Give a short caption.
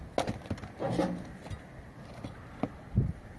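Mattock striking hard, stony ground.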